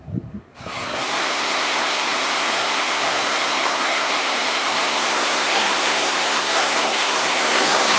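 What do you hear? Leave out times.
Small waterfall cascading over rocks into a stony creek.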